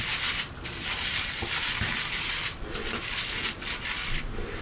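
Edwin Jagger best badger shaving brush swirled in a wooden bowl, its bristles rubbing through soap and water as it builds lather: a soft, steady rubbing.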